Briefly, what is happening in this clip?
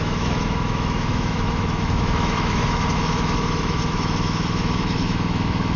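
An engine runs steadily, driving a Tubeline in-line bale wrapper as it wraps round haylage bales.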